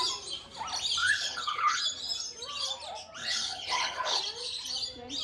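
Lorikeets screeching and chattering continuously in shrill, overlapping calls, with people's voices mixed in.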